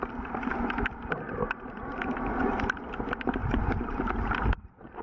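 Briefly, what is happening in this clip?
Muffled water sloshing and bubbling heard through a waterproof camera held underwater. It breaks off suddenly several times, where the footage is cut.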